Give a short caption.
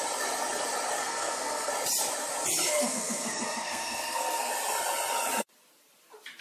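Hair dryer running, a steady rush of air with a steady motor tone.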